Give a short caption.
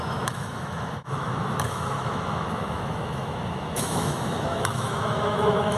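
Scattered single thuds of a basketball bouncing on an indoor court, over a steady background rumble.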